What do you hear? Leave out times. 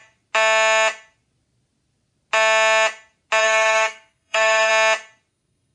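Simplex 2903 fire alarm horn sounding loud pitched blasts in groups of three with a pause between groups: the temporal-three evacuation pattern.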